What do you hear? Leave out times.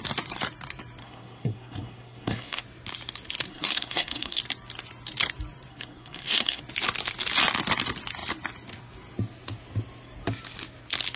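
Foil trading-card pack wrappers being torn open and crinkled in repeated bursts, with quieter gaps between.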